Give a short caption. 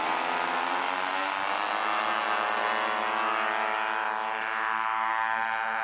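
Radio-controlled model aircraft engine running at high revs.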